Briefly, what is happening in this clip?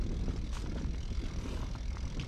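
Double-stack intermodal freight train rolling past on the near track: a steady low rumble of wheels on rail, with scattered sharp clicks and clanks from the wheels and cars.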